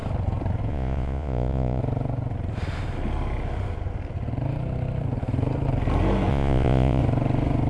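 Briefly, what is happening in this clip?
KTM 390 Adventure's single-cylinder engine running on a rough dirt track, rising and falling in pitch with the throttle.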